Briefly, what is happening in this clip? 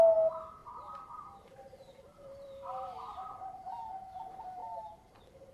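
Bangkok-type zebra dove (perkutut) singing.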